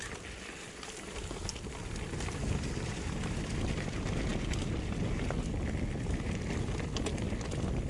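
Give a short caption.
Wind buffeting the bike-mounted camera's microphone, mixed with the rumble and rattle of a mountain bike's tyres and frame rolling down a dirt trail.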